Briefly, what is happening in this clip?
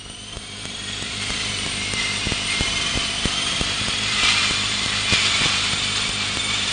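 Light aircraft engine and propeller heard in the cockpit.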